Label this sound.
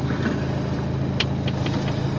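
car engine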